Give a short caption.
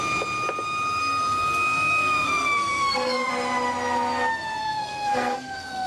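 Fire truck's mechanical siren, heard from inside the cab.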